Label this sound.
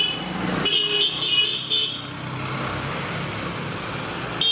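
traffic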